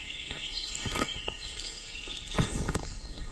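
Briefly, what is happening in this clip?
Footsteps along a forest path while small birds chirp in short high notes, with two sharp cracks underfoot.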